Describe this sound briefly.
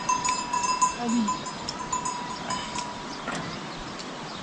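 Livestock bells ringing and clinking irregularly as the animals move, a steady ringing tone with scattered clanks.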